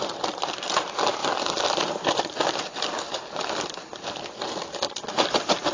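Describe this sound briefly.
Plastic zipper-lock bag crinkling without pause as hands shake and knead it, the small hardened spruce pitch pieces and cornstarch inside shifting against the plastic.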